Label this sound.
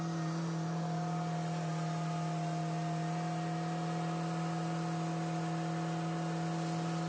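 skid steer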